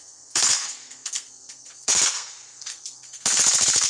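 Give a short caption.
Crosman PFAM9B CO2 blowback BB pistol firing full auto.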